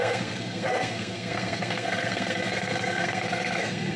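Motorcycle engine and an Audi car engine running at a drag-race start line: a steady engine drone, with two short louder sounds in the first second.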